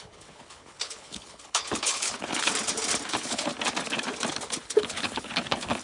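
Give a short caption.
Dry feed rattling into a metal trough, and Zwartbles rams crowding in and crunching it, with scuffing hooves. It comes in several busy stretches of clicking and crunching, with quieter spells between.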